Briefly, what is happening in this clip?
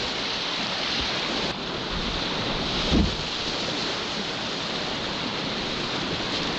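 Whitewater rapids of the Potomac River rushing and splashing around a kayak, heard close up from a camera at water level, with wind buffeting the microphone.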